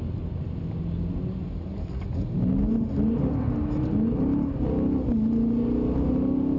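BMW E92 M3's V8 heard from inside the cabin during a drift. About two and a half seconds in, the revs begin rising and falling quickly as the rear wheels spin with the throttle worked, then they hold high near the end.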